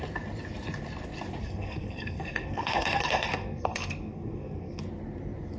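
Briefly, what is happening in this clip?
Metal spoon clinking and scraping against a glass bowl while stirring a thick batter: scattered light clicks.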